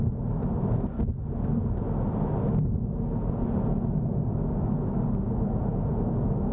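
Steady road and engine noise inside a car cruising at motorway speed, mostly a low rumble, with a brief dip about a second in.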